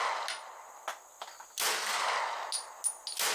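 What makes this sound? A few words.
pistol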